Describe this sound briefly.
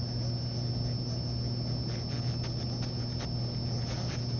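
Steady low drone inside a moving car's cabin, with a thin high whine over it and a few faint ticks.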